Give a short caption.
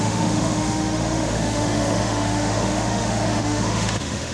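Mini excavator's diesel engine running steadily at working speed as the bucket digs and dumps soil.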